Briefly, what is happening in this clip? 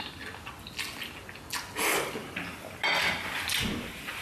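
Close-up eating sounds: noodles being slurped and chewed, with light clicks of chopsticks against a plate.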